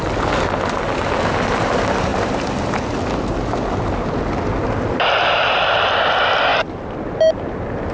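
Diesel freight locomotive horn sounding one long chord blast of about a second and a half, starting about five seconds in, over a steady rumble. A very brief sharp tone follows about half a second after the blast.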